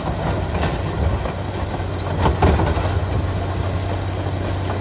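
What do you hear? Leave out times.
Komatsu D85EX crawler dozer's diesel engine running under load while its blade pushes rocky soil, with scattered clanks and knocks from the steel tracks and rocks.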